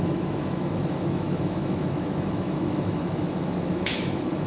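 Steady low hum of room tone in a small room, with one short sharp click about four seconds in.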